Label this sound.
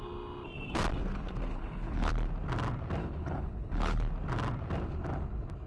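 car crash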